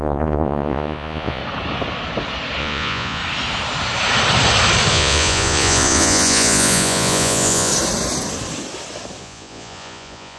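Twin-engine jet airliner passing low overhead on landing approach: its engine noise builds, is loudest from about four to eight seconds in, and falls in pitch as it moves away. Strong wind buffets the microphone near the start.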